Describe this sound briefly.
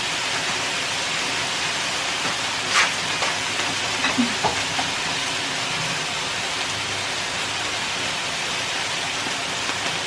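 Steak sizzling on an electric tabletop grill.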